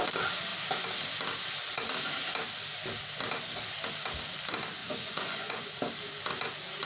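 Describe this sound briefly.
Chopped onions and ground spices sizzling in hot oil in a non-stick kadhai, stirred with a steel spoon that scrapes and clicks against the pan again and again over a steady frying hiss.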